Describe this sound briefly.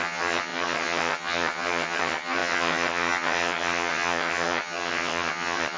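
A large crowd applauding steadily: many hands clapping at once, without a break.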